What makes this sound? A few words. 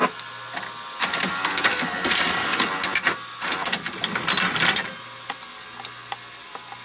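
VCR mechanism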